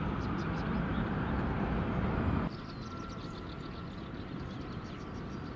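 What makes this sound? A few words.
jet engine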